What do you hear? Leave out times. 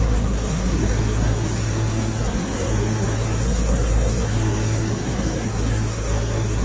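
A motor cruiser's engines running steadily under way.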